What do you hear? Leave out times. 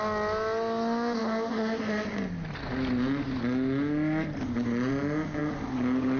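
Volvo drift car's engine revving hard and falling back again and again while drifting.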